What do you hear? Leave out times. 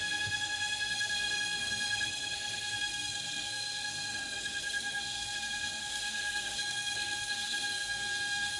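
Gakken maple drone, a one-bladed toy rotorcraft, its small electric motor running with a steady high-pitched whine while it spins. The whine sags slightly in pitch over the time.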